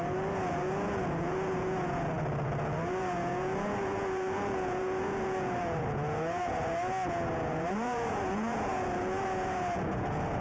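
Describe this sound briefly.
Polaris 800 two-stroke snowmobile engine under load, revving up and down over and over as the throttle is worked.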